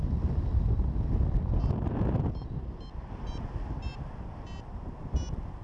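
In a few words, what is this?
wind noise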